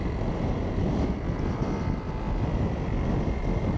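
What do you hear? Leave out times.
Wind rushing over the microphone and a moped engine running while riding at road speed.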